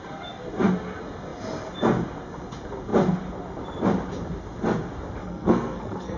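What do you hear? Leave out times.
Steam locomotive chuffing as it pulls the train away from a halt, heard from a carriage behind it. The exhaust beats come in a steady rhythm that gradually quickens as the train gathers speed.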